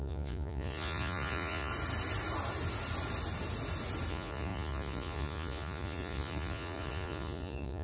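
A long hiss made with the mouth as a yoga "snake sound", held on one breath; it starts about a second in and tapers off near the end.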